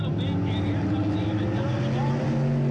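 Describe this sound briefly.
Dirt-track race cars running laps on the oval, their engines loud and continuous.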